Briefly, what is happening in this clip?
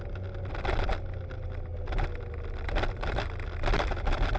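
Motorcycle engine running at road speed, heard from the moving bike with heavy wind rumble and buffeting on the microphone.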